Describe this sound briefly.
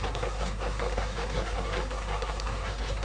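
Rapid back-and-forth scratching of a colouring tool on paper as a drawing is filled in, over a steady low electrical hum.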